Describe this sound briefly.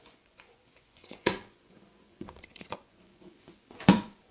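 Arçelik 5083 front-loading washing machine pausing during its soak, drum at rest: low background with a few scattered short clicks and knocks.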